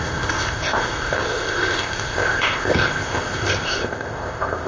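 Spoon knocking and scraping against a frying pan while stirring a mushroom and onion filling, with a few sharp clinks, the loudest about three seconds in.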